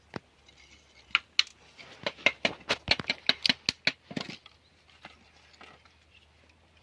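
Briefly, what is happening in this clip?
Dry kindling wood being handled and cut with a knife.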